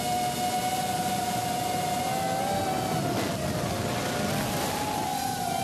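Electric motors and propellers of a 3-inch FPV cine drone whining steadily in flight. The pitch wavers and splits between about two and a half and five and a half seconds in as the throttle shifts, with a brief rush of noise about three and a half seconds in.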